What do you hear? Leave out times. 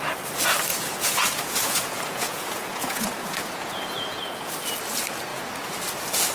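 A dog rustling through dry fallen leaves and worrying at branches.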